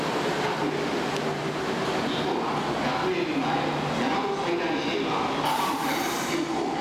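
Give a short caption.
Kintetsu 8000-series and 8600-series express train arriving at an underground platform. It rumbles over the rails with a whine that falls slowly in pitch as it brakes to a stop.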